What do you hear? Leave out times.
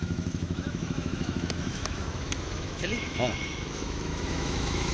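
A small engine running close by with a fast, steady low throb amid street traffic.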